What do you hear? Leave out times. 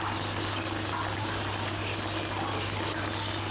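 Pork ribs simmering in a pan, the last of the cooking water bubbling as it boils down, over a steady low hum.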